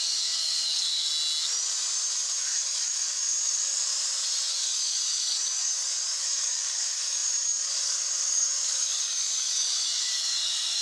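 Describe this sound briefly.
An angle grinder with a thin disc runs steadily against a steel guard plate, giving a high whine over a grinding hiss, with its pitch shifting slightly a couple of times.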